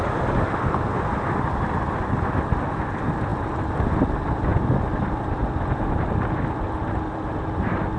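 Motorcycle cruising steadily on a highway: an even, unchanging rush of engine, wind and road noise.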